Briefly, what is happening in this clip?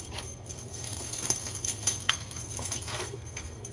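Kittens scampering and pouncing on a hard floor while chasing a feather teaser: many light, irregular taps and scuffs of small paws.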